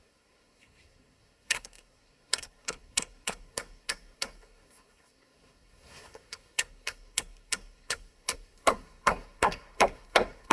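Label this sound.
chopping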